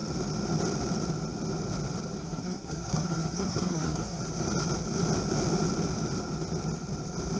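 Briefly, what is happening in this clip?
Yamaha Drag Star V-twin motorcycle engine pulling away from low speed.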